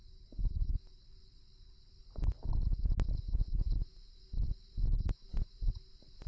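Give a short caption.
Computer keyboard keystrokes as clicks at an irregular pace, mixed with heavy low thuds and rumble on the microphone.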